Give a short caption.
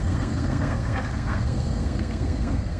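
Bombardier Flexity 2 trams running past on street track.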